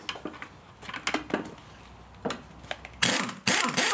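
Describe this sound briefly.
Metal suspension parts clinking and tapping as they are handled.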